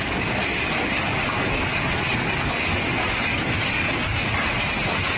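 Gale-force wind driving heavy rain, a loud steady rushing noise without a break.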